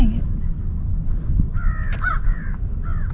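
Birds cawing several times, in a run of harsh calls starting about one and a half seconds in, over a steady low rumble.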